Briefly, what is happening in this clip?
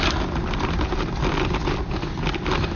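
Wind buffeting the microphone of a bicycle-mounted camera, a steady low rumble with frequent small rattles and ticks from the bike on the rough road.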